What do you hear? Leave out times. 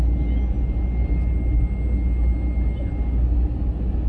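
Steady cabin noise of an Airbus A320 in flight on its descent, heard from a window seat beside its CFM56-5B engine: a loud, even, low rumble with a faint thin whine that comes and goes.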